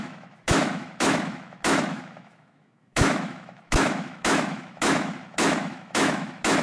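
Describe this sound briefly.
AR-15 rifle in .223 fired semi-automatic.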